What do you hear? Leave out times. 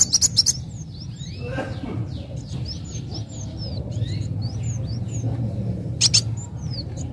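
Young male van Hasselt's sunbird (kolibri wulung) singing: runs of very fast, high-pitched trilling ticks.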